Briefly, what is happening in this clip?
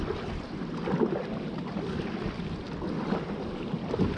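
Wind buffeting the microphone over water sloshing against the hull of a heavily loaded two-person kayak being paddled across open water.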